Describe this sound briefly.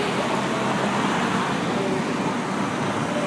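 Steady outdoor street ambience: a continuous wash of traffic noise with faint voices mixed in.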